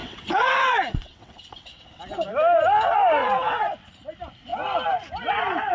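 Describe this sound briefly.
Several men shouting loud, rising-and-falling calls to drive a pair of Ongole bulls pulling a load.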